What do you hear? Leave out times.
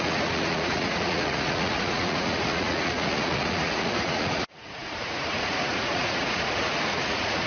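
Rocky mountain stream rushing over boulders and small cascades: a steady rush of water, dipping briefly and swelling back at five cuts.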